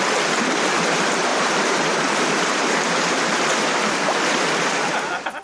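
River water rushing steadily over a shallow riffle, an even hiss of current that cuts off abruptly about five and a half seconds in, followed by a brief fragment of a man's voice.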